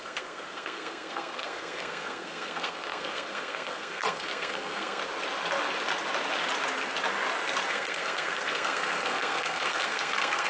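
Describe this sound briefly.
An OO gauge model goods train, a Bachmann Class 20 diesel hauling wagons, running on model railway track. Its wheels click rapidly over the rail joints and the sound grows louder as the train approaches.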